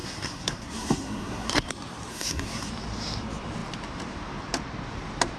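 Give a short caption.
Scattered clicks and knocks of motorcycle luggage being handled: a soft bag pushed into place, a black pannier case's lid and latch, and a phone set into a handlebar mount.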